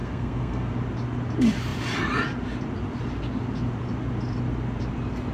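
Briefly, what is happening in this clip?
Steady low mechanical hum.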